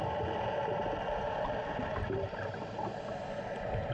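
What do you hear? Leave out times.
A boat's engine running steadily, a constant drone over the noise of rushing, gurgling water.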